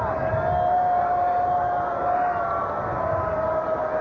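Ballpark crowd noise with one voice holding a long, drawn-out call for about two seconds, then a shorter call near the end.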